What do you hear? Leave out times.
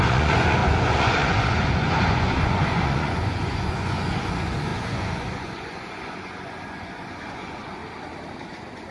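Boeing 777-300 jet engines during a landing.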